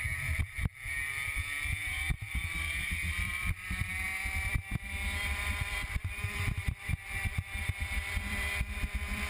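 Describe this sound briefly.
Two-stroke kart engine recorded onboard.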